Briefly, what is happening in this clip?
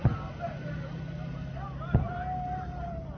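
Aerial fireworks going off.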